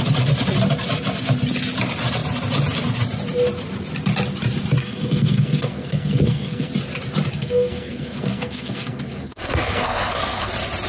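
Stiff plastic bristles of a soap-dispensing dish brush scrubbing a soapy stainless-steel sink drainboard, with a quick, irregular scratching and swishing. Near the end the tap is on and water runs steadily into the steel basin, louder than the scrubbing.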